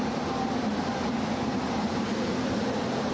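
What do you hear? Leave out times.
Indian Railways passenger coaches rolling past close by along the platform: a steady rumble of wheels on the rails with a low hum underneath.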